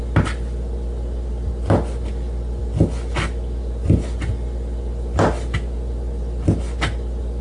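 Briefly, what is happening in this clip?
Chef's knife slicing Chinese sausage and knocking on a plastic cutting board.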